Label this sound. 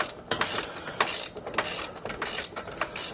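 ratchet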